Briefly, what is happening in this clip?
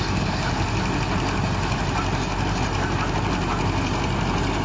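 Farmtrac 6055 tractor's 55 hp four-cylinder diesel engine running steadily, together with the tractor-mounted combine harvester it drives, in a continuous unbroken mechanical drone.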